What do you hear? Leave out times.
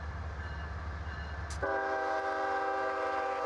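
A Norfolk Southern GE ES44DC diesel locomotive's air horn blows the grade-crossing signal.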